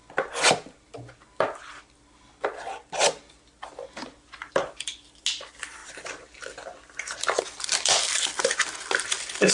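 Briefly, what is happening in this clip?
Foil trading-card pack wrappers crinkling and tearing, with short clicks and taps as packs and cards are handled on a table, in scattered bursts.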